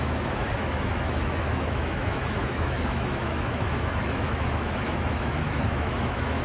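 Steady airliner cabin noise in flight: an even rush of engine and airflow noise over a low hum, unchanging throughout.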